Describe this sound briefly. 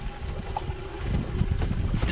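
Steady low rumble of wind and water around a small open motorboat, with irregular knocks and clicks from the hull and gear.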